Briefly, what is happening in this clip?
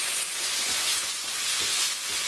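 Chicken pieces frying on high heat in olive oil with garlic in a nonstick wok: a steady sizzling hiss, with occasional scrapes of a spatula stirring the meat as it sears until it turns white.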